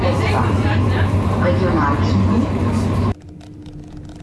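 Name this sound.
public transport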